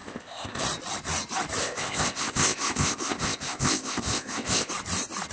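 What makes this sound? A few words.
hand saw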